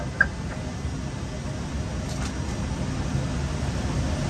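Airbus A320 flight-deck noise on final approach: a steady, low rush of airflow and engine sound that slowly grows louder. Two short high beeps sound right at the start.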